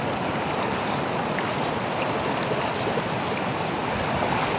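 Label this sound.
wind and water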